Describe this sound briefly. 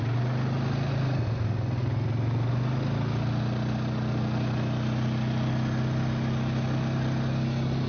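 Engine of the vehicle carrying the microphone, running steadily as it drives, loud and close.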